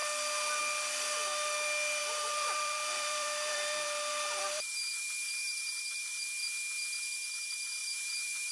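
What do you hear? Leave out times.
CNC router's HQD spindle running at a steady high-pitched whine while its bit carves a relief groove into MDF, with a hiss from the cut.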